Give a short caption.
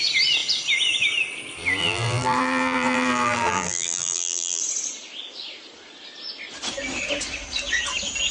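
A cow mooing.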